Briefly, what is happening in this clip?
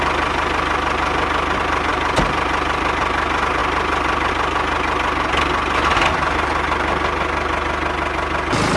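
Diesel tractor engine running steadily at idle with a low, even knocking beat.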